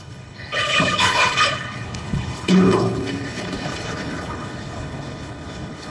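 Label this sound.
vehicle horn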